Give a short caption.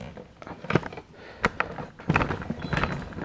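Handling noise: a few separate sharp knocks and clicks.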